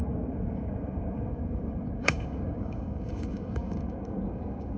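A single sharp click of a golf club striking a ball, about two seconds in, over a steady low background noise, with a few faint ticks after it.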